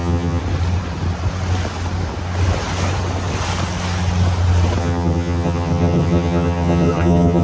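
Wind buffeting the microphone and choppy sea water splashing around a rigid inflatable boat, over the steady low hum of the boat's outboard motor. The splashing grows louder near the end.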